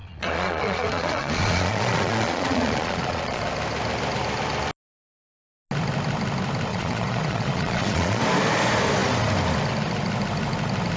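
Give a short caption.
Car engine starting.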